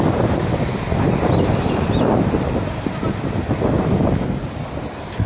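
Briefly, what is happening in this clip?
Melbourne trams on street track. First a tram approaches with a steady high whine.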